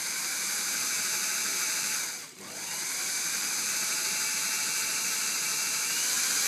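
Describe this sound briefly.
Sewing machine motor driving a Taig mini lathe's spindle through a toothed belt, running with a whine and hiss.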